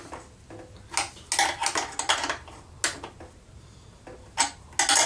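Open-end wrench working a tight 7/16 bolt loose on a Harley-Davidson Sportster's dash mount, making irregular sharp metallic clicks and clinks of steel tool on bolt. The clicks cluster about one and a half seconds in and again near the end.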